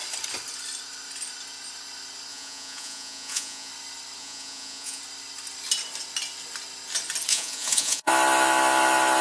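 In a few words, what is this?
hydraulic press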